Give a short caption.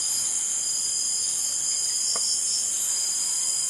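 Night insect chorus: a steady high-pitched drone with a pulsing, rhythmic trill just below it. A few faint clicks come here and there.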